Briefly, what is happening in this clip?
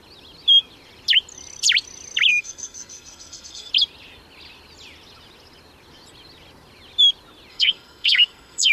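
Common diuca finch (Diuca diuca) singing. It repeats phrases of sharp, quickly falling whistled notes mixed with short chirps, and each phrase carries a brief buzzy trill, with short pauses between phrases.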